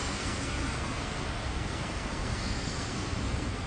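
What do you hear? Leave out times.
Steady outdoor city noise: an even rushing hiss over a low rumble, with no distinct events.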